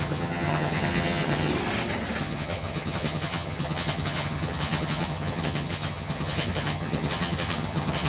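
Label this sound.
train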